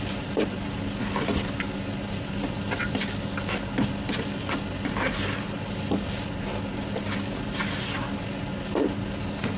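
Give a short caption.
Spiced cauliflower sizzling in a nonstick frying pan as it is stirred and turned with a spatula. Scattered sharp taps and scrapes come from the spatula against the pan, over a steady low hum.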